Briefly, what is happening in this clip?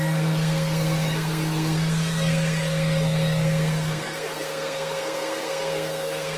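Steady electric motor hum from a Festool dust extractor running.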